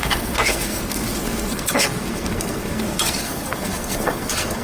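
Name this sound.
griddle sizzle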